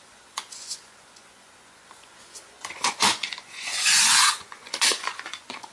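Fiskars rotary paper trimmer cutting a sheet of kraft card: a few sharp clicks as the paper and cutting rail are handled, then one short swish of the blade running along the cut about three and a half seconds in, and a single click after it.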